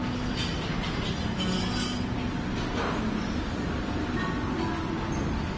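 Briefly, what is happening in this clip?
Steady din of a crowded buffet restaurant: a continuous low rumble with a faint murmur of voices and a few light clinks of tableware.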